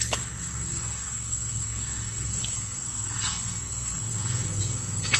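Steady high-pitched drone of insects in the trees, with a few short sharp clicks, the loudest near the end.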